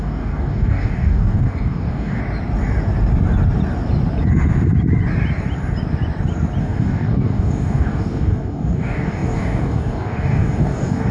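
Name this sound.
train horn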